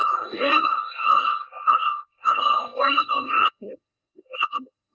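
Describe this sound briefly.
A man's voice asking a question over a choppy remote audio link, garbled and unintelligible.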